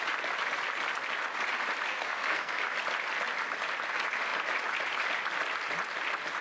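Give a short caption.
A large audience clapping.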